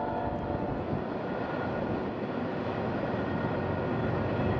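Double-stack intermodal freight train rolling away around a curve: a steady rumble of wheels on rail. A few high steady tones fade out about a second in.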